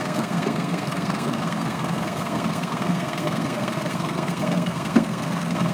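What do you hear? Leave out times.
An engine running steadily.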